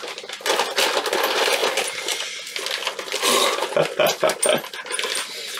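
Small plastic parts bags rustling and crinkling as they are handled, with irregular light clicks and clinks of small spare parts knocking together inside them.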